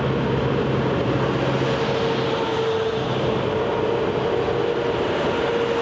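Lithuanian Railways class 630M diesel multiple unit passing close by: a loud, steady rumble of engine and wheels on the rails with a steady hum running through it.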